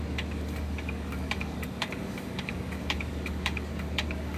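Hand hydraulic crimping tool being pumped to crimp a lug onto a heavy power cable: irregular light clicks, about three a second, over a steady low hum.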